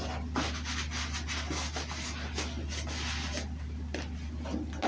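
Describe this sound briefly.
Kitchen items being handled on a countertop, a plastic food container among them.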